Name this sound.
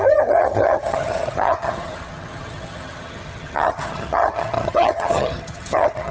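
dog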